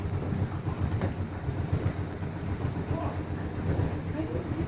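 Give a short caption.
Steady low rumble of a small boat's engine running as it motors along, echoing in a brick canal tunnel.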